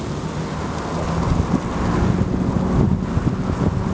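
Steady outdoor background noise: a rushing hiss with a steady low hum underneath, from street traffic and wind on the microphone.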